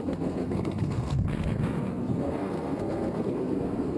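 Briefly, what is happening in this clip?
Loud, steady wind noise buffeting the camera's microphone as a tandem skydive pair descends under an open parachute.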